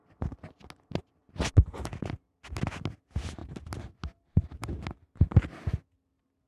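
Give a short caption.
Handling noise: irregular clicks, knocks and scrapes.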